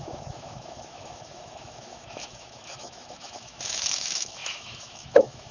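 Aerosol rattle can of paint spraying: one short burst of hiss, under a second long, about three and a half seconds in, followed about a second later by a sharp clink. Steady background noise underneath.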